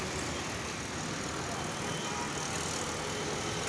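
Steady low rumble of distant vehicles, with no distinct events.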